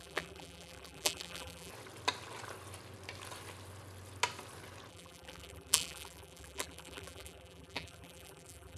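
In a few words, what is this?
frying food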